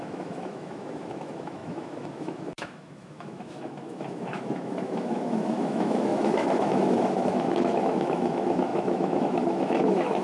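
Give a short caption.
Skateboard wheels rolling over stone paving tiles: a steady rumble with clacks as the wheels cross the tile joints.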